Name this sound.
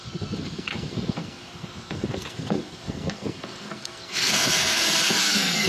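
drill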